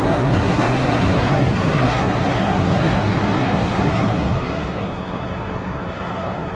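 Loud, steady jet-engine noise of a Citilink Airbus A320 rolling out on the runway after touchdown, its wing spoilers raised. It fades over the last few seconds as the airliner slows and moves away, then cuts off abruptly at the end.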